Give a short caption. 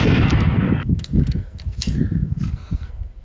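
Ruger 10/22 .22 LR semi-automatic rifle firing several strings of rapid shots, with short pauses between the strings.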